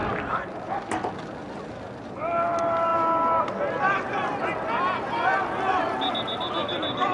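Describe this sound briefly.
Football practice field ambience: voices of players and coaches calling out across the field.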